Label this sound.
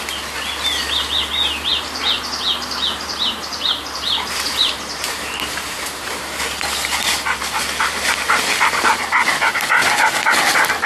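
dog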